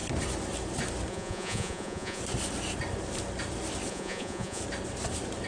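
Hands working a chicken thigh around in flour in a bowl: faint rustling with small scattered taps and one sharper click about a third of half a second in, over a faint steady hum.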